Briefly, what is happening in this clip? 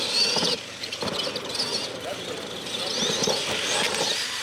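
Electric motors of two radio-controlled monster trucks whining, the pitch rising and falling as they speed up and slow down, with a few sharp knocks.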